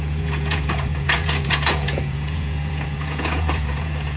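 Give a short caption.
Hitachi mini excavator's diesel engine running steadily with a low hum, while the bucket and arm give irregular sharp clanks and knocks as it digs soil and pushes through branches, with a few short whining tones.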